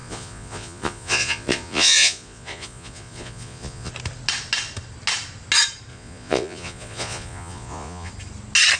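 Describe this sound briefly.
Small metal garden trowel scooping potting soil off a concrete floor and tipping it into a plastic pot.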